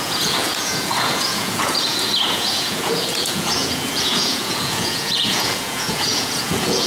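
Hoofbeats of a ridden horse cantering on the soft sand footing of an indoor riding arena, a steady run of dull thuds.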